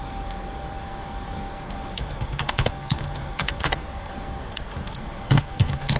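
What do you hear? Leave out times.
Computer keyboard typing.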